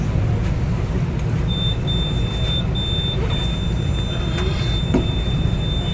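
Train door-closing warning on an MRT Line 3 car stopped at a station: a steady high-pitched tone starts about a second in, breaks twice briefly, then holds. Under it runs a low rumble of the train and platform, with a murmur of passengers.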